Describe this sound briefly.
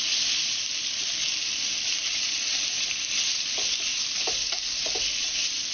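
Thin, flour-dusted pork slices sizzling in hot oil in a frying pan as they are laid in. The sizzle drops briefly early on.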